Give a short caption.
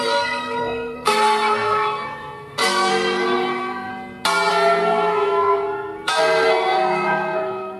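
Bronze church bells of an eight-bell concerto in C, mostly cast by Luigi Cavadini in 1925, swung on their wheels by hand ringers and struck one at a time, about ten strokes on different notes. Each stroke rings out and fades before the next. The gaps between strokes lengthen as the bells come to rest and the peal winds down.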